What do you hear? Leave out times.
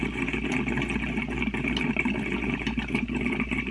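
Water bubbling through a small glass dab rig as a dab is inhaled through it.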